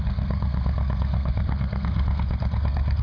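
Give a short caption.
Antique two-cylinder John Deere tractor engine running steadily and loud while pulling a weight-transfer sled.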